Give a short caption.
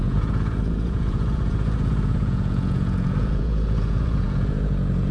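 Motorcycle engine running at low, fairly steady revs while riding slowly on a dirt track.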